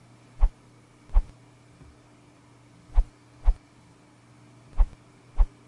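About seven short, dull thumps at uneven intervals: a fingertip tapping and swiping on the glass screen of an iPad Pro lying on its box, over a faint steady hum.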